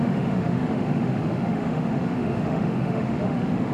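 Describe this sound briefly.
Steady low drone of an airliner cabin, engine and air-flow noise.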